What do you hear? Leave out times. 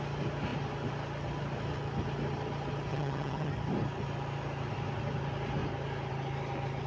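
Motorcycle engine running at a steady cruise while riding, a constant low hum under an even rush of road noise.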